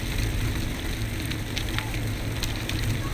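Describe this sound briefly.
Bicycle ridden along a rough dirt track, heard through a bike-mounted camera.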